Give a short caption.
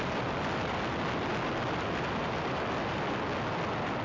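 Mercury Cougar driving at speed, heard through a microphone on its hood.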